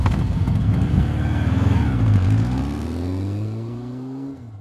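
Motorcycle engine revving: a loud rough rumble, then the pitch dips and climbs steadily for about two seconds before dropping away near the end.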